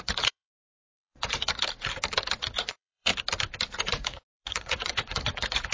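Rapid typing on a computer keyboard: quick runs of sharp keystroke clicks in four bursts with short silent pauses between them, stopping shortly before the end.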